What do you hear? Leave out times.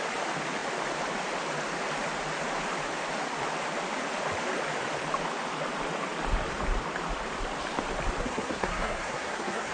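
Small river running over rocks, a steady rushing hiss.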